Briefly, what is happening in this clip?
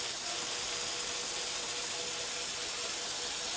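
Lego Technic electric motors driving plastic gear trains, running steadily with a constant mechanical whir and gear noise and a faint steady hum.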